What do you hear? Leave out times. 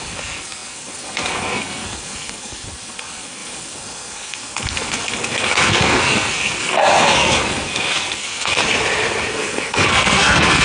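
Grass and reed leaves rustling and brushing against the camera as it is moved through dense vegetation, with handling knocks and clicks.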